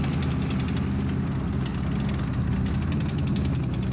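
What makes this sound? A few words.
tank engine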